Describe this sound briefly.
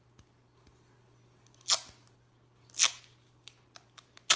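Clear adhesive tape being pulled off its roll.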